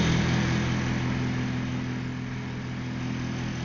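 Steady low machine hum made of several fixed tones, easing a little in level over the first two seconds.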